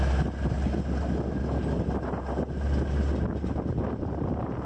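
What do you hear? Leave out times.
Gehl 5635 SXT skid steer loader's diesel engine running steadily while the machine drives and turns, with a steady high whine over the engine note.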